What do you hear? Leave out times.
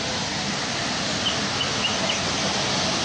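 Steady outdoor rushing noise with faint bird chirps.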